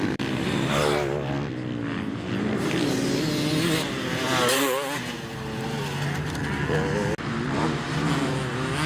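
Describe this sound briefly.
Motocross bike engines racing, revving up and falling off continuously as the bikes work the track.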